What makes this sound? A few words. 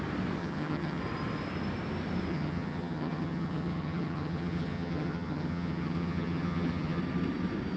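engine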